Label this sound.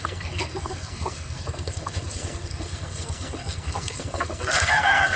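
animal call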